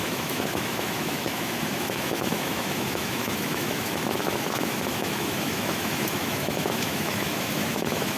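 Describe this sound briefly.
Heavy rain pouring steadily, with a dense patter of drops striking nearby surfaces.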